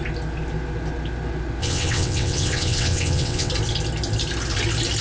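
Water starting to run and splash into a stainless steel kitchen sink about one and a half seconds in, continuing steadily, while raisins are rinsed in a bowl.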